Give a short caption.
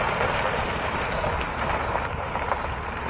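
A vehicle driving on a gravel track.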